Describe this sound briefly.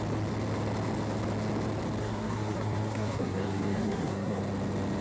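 Radio-controlled model airplane in flight, heard from a camera on board: its motor and propeller drone steadily over a constant rushing noise.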